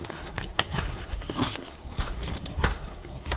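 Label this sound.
footsteps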